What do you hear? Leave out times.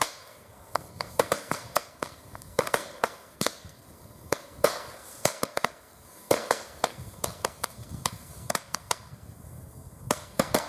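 A 40-shot string of Weco Mini Knaller firecrackers going off: a fast, irregular run of small sharp bangs.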